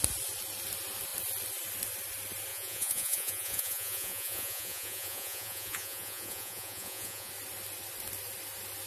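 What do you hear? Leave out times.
Grated coconut sizzling in hot fat in a pan: a few clicks.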